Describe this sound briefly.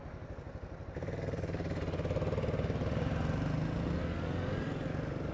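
Motorcycle engine idling with a steady, even beat.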